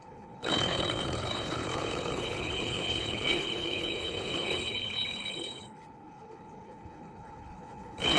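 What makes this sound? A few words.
milling machine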